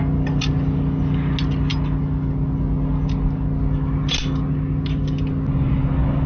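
Scattered metallic clicks and clinks of a dual-piston brake caliper compressor tool being worked and taken off a front brake caliper, with one louder metal clank about two-thirds of the way through. A steady low hum runs underneath.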